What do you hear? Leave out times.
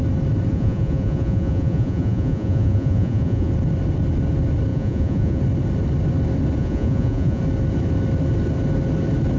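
Cabin noise of a Boeing 737-700 taxiing, heard from a seat over the wing. Its CFM56-7B engines run at low thrust as a steady deep rumble with a steady whine through it.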